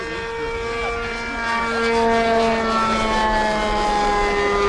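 Skymaster radio-controlled model airplane flying past close overhead. Its motor and propeller make a steady, high-pitched drone that grows louder as the plane comes nearer.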